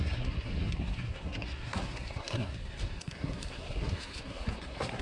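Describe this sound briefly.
Wind rushing over a GoPro's microphone during a fast mountain-bike descent, with the low rumble of the tyres on the dirt trail and frequent clicks and rattles from the hardtail bike over rough ground.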